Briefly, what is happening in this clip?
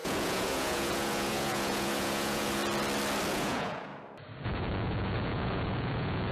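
Land-based Phalanx (C-RAM) 20 mm six-barrel Gatling cannon firing long continuous bursts.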